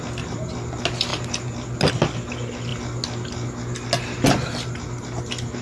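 Scattered sharp clicks and knocks of a knife working on oyster shells on a wooden chopping board and a spoon on a plate. The loudest are two knocks about one and a half seconds in and another about four seconds in. A steady low hum runs underneath.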